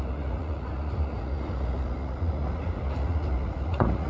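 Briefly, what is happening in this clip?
E231-series electric commuter train heard from inside the driver's cab as it pulls away and gathers speed: a steady low rumble of the running gear that grows louder over the stretch, with a few sharp rail clicks.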